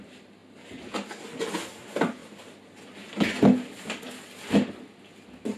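A cardboard packing box and removed PC case panels being handled, giving a series of knocks and clunks. The loudest comes about three and a half seconds in, with another near five seconds.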